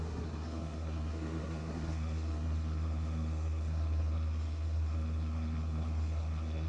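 An engine running steadily with a constant low drone.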